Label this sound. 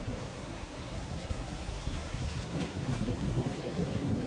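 wind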